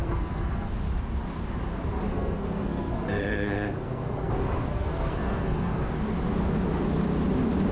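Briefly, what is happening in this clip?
City street traffic heard from a moving bicycle: a steady low rumble of motor vehicles and road noise.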